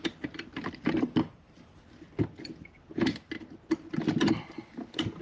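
Steel gear shafts and shift forks of a Honda Prelude manual transmission clinking and knocking against each other and the aluminium case as the gear cluster is lined up and lowered into place. The knocks are irregular, with a few louder ones.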